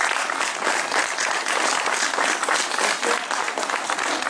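Audience applauding: dense, even hand clapping that slowly dies down.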